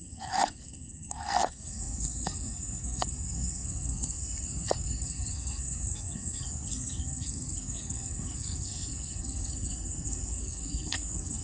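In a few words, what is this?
cleaver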